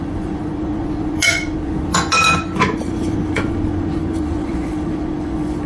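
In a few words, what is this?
dishes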